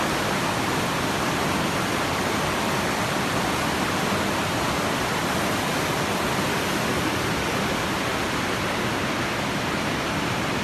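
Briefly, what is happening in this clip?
The Nisqually River rushing steadily below a wooden suspension bridge, with rain falling, as one even wash of water noise.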